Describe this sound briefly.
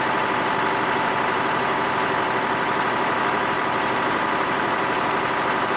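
Heavy vehicle engine running steadily.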